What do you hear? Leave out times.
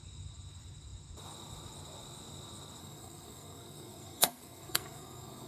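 Arrow from a Bear compound bow striking a cardboard deer target backed by a hay bale.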